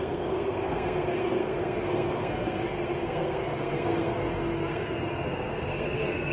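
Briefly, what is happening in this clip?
Inside a Singapore Circle Line C830 (Alstom Metropolis) metro car at speed: steady running noise with a high electric traction-motor whine.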